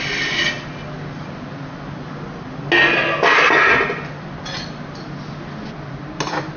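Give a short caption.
Metal slotted spoon clattering and scraping against a metal kadhai as dry noodles are pushed down into boiling water.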